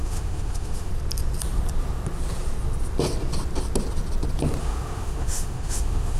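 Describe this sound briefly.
Light handling sounds of collage work.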